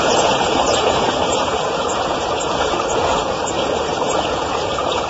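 The fading end of a cast net's splash into a pond at the very start, then quiet, steady background hiss with a few faint high ticks.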